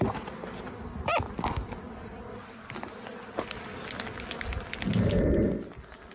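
Honey bees buzzing around an open hive, one passing close with a short wavering buzz about one and a half seconds in. There are a few sharp knocks, and a brief swishing burst about four and a half seconds in as the mite-wash jar of bees is shaken.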